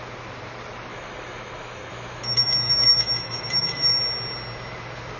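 A small hand bell rung several times in quick succession, starting about halfway through, its high, clear ring lasting about two seconds and then fading out. Before it there is only a steady low room hum and hiss.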